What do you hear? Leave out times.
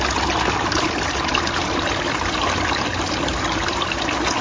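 Water of a stream or small river flowing and trickling steadily.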